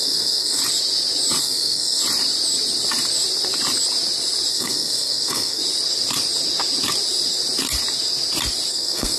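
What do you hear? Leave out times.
Steady high-pitched chorus of crickets or other insects.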